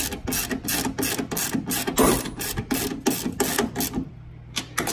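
Hand ratchet clicking as it spins on a socket, running down a 15 mm nut on the top strut-mount stud; a quick, even run of clicks that stops briefly about three and a half seconds in and then resumes.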